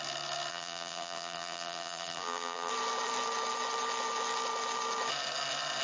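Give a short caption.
Sur-Ron Light Bee X electric motor and belt drive whining as the rear wheel spins off the ground at a steady speed.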